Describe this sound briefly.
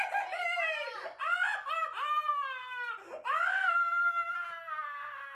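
A man yelling in long, wavering cries, "ay wey, ay-eee, ahhh", the pitch swooping up and down, while his legs are bent back over him.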